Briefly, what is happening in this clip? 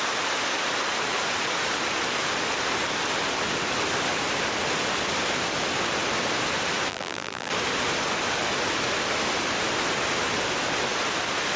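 Waterfall and river rapids: a steady, loud rush of fast water pouring over rock.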